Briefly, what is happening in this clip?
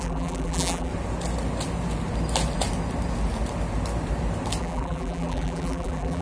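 Paper-craft handling.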